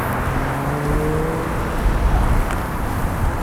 Recorder in Lisbon. Between the city mess and the green mountain o Monsanto.
Lisboa, Portugal, 5 November, 15:04